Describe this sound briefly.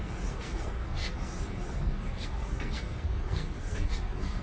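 Footsteps scuffing on pavement at an uneven walking pace, over a steady low city rumble.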